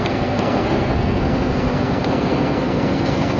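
Steady city street traffic noise: a continuous low rumble of buses and other heavy vehicles running.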